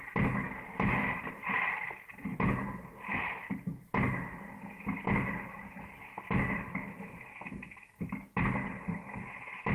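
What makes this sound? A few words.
fireworks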